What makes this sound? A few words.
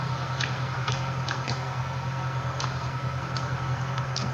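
computer mouse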